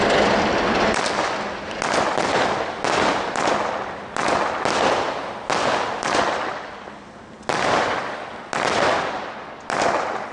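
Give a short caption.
Multi-shot consumer firework cake firing shot after shot.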